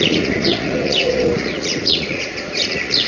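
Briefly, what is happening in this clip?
Small birds chirping in quick repeated calls and pigeons cooing.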